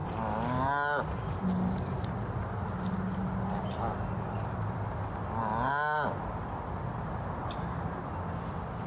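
Canada goose honking twice, about five seconds apart: each call is a short, loud honk that slides upward at the start.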